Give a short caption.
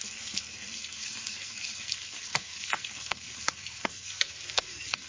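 Pork fat sizzling as it renders down into cooking oil.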